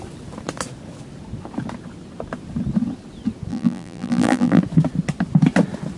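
Close handling noises: irregular clicks and pattering taps, one about half a second in and then a busy cluster in the last two seconds, over faint muffled low sounds.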